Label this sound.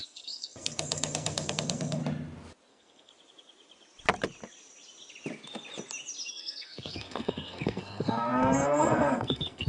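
cow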